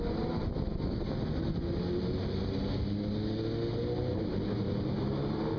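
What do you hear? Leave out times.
Several racing motorcycle engines running and revving as the bikes ride past one after another, their pitch rising and falling and overlapping.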